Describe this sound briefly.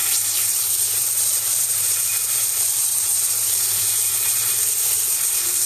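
Electric bench sander switched on and running with a steady whine.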